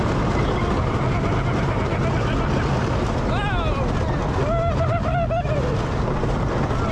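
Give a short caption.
Boulder Dash wooden roller coaster train running fast along its wooden track: a loud steady rumble and clatter of the wheels. Short yells from the riders break through several times.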